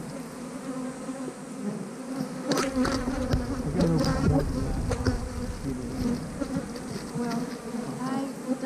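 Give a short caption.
Honeybees buzzing around an open hive: a steady hum at an even pitch from many bees flying close by, with a low rumble coming and going and a few short clicks.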